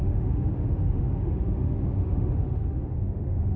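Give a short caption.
Car driving along a road: steady road and tyre noise with a low rumble, swelling and easing a little as the road changes.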